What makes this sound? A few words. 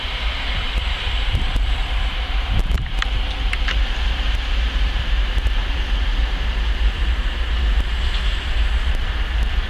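diesel locomotive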